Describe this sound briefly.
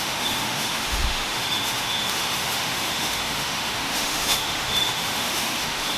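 Water from a garden hose spraying onto soil and young seedlings.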